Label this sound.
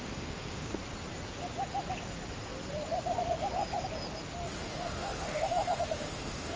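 animal call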